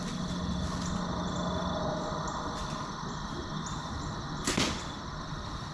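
A bow shot: one sharp, loud snap of the bowstring releasing about four seconds in, a follow-up shot at a deer already hit.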